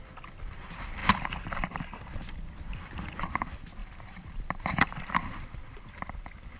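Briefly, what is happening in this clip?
Water splashing and sloshing against the side of a plastic kayak as a hooked fish thrashes at the hull, with irregular knocks and clatter from the angler handling the fish and gear against the hull.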